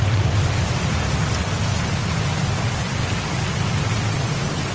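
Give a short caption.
Gale-force typhoon wind buffeting the microphone over heavy surf breaking on rocks, a loud, even noise.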